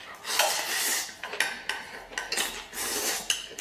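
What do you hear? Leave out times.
Close-up eating sounds: stir-fried noodles sucked in and chewed, with wooden chopsticks knocking and scraping against a stainless-steel bowl.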